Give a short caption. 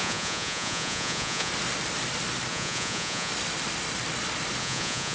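Several Phantom neon sparklers burning at once, giving a steady, high fizzing hiss.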